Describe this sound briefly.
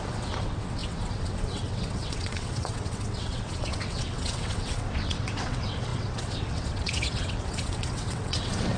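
Water spraying from the hose nozzle of a Nemo Helio pressure shower, a steady patter onto grass and gravel.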